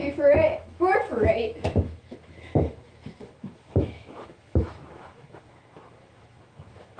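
A brief, indistinct voice, then a few separate sharp thuds: a basketball being shot at a plastic toy basketball hoop and dropping onto carpet.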